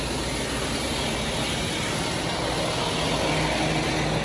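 Semi tractor's diesel engine idling steadily, a little louder near the end.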